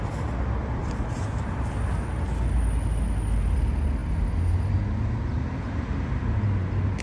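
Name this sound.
traffic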